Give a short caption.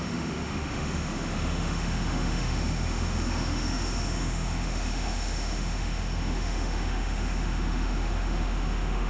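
Car driving, heard from inside the cabin: a steady low engine hum under tyre and road noise.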